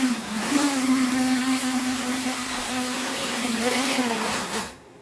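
Small FPV quadcopter's brushless motors and propellers running with a steady, loud whine, its pitch wobbling briefly about half a second in. The pitch sags slightly and then the motors cut off abruptly near the end.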